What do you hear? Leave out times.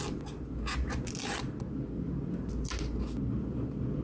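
Small plastic parts of a Tamiya Mini 4WD kit clicking and snapping as they are fitted onto the chassis and handled, with sharp clips of side cutters trimming parts from a plastic sprue. The clicks come irregularly and often, some in quick clusters.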